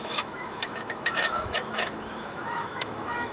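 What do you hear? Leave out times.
Outdoor ambience of birds chirping and calling throughout.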